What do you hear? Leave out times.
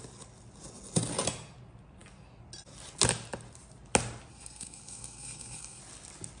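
A taped cardboard carton being opened by hand: packing tape pulled and torn off and the flaps folded back, with a few sharp cardboard knocks and some rustling and scraping between them.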